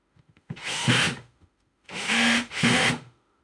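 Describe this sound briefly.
Cordless drill-driver driving screws into the plastic housing of a Makita DTD146 impact driver.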